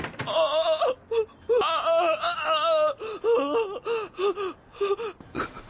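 A young man's voice gasping and whimpering in a run of short, wavering cries that trail off near the end.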